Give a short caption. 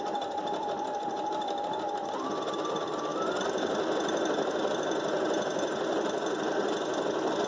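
Brother FS101 computerized sewing machine sewing a wide decorative stitch.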